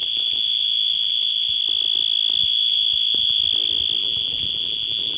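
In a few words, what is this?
insect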